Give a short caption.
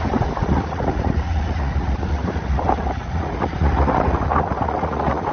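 Heavy trucks on a highway: engine drone and tyre noise.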